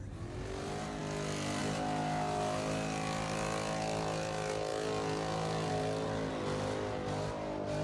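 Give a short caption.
Pickup truck engine revving hard during a burnout, its tyres spinning and smoking.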